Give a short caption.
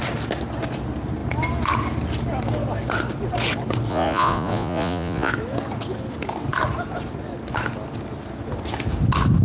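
Pickleball warm-up rally: paddles hitting a hard plastic pickleball back and forth with sharp pops, mixed with the ball bouncing on the hard court.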